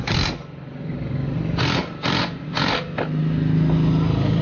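Four short, sharp hissing bursts, then from about three seconds in a motor vehicle engine running steadily with a low hum.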